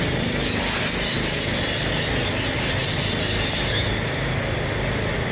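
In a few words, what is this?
insect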